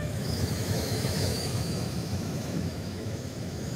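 Electric RC race cars running laps on an indoor carpet oval, their motors giving a faint, wavering high whine over a steady low rumble of the hall.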